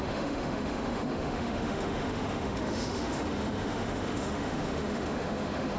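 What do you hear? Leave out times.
DSB IC3 diesel multiple unit moving past at low speed, a steady drone of its engines mixed with wheel and rail noise.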